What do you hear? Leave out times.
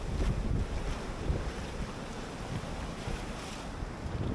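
Wind buffeting the microphone over the steady wash of sea waves breaking on a beach.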